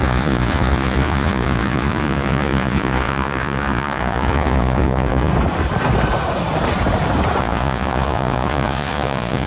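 A widebody twin-jet airliner on final approach with its gear down passes low overhead. Its jet engine noise swells to its loudest about halfway through, then eases off. Wind buffets the microphone throughout.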